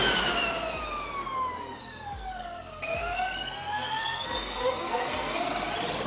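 Formula E race cars' electric drivetrain whine: a high whine that falls steadily in pitch over about three seconds, then, after a sudden cut, another car's whine rising in pitch as it speeds up.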